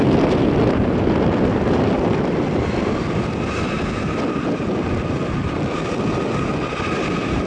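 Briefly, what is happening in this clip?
McDonnell Douglas MD-11F freighter's three jet engines running at low power as the plane taxis after landing: a steady jet rumble.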